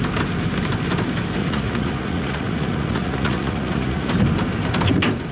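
Cars driving by on wet pavement: tyres hissing over a steady low rumble, swelling as a vehicle passes about three and a half to four and a half seconds in.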